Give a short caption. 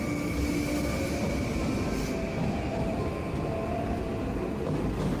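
JR West 521 series electric multiple unit pulling out from standstill: the whine of its inverter-driven traction motors rises in pitch as it accelerates, over the rumble of its wheels.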